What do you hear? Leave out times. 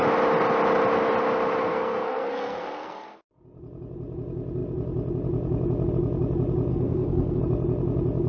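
Ford Mustang Shelby 5.2-litre V8 exhaust heard in several separate clips, each fading in and out.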